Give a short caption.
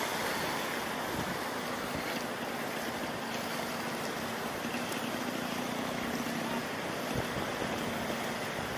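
Shallow surf washing over wet sand in a steady rush, with a faint steady low hum underneath and a couple of soft knocks.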